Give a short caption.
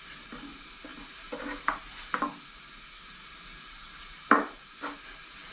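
Long thin wooden rolling pin rolling out thin flatbread dough on a round wooden board, with irregular wooden clacks and knocks as the pin is rolled and shifted, a few much louder than the rest.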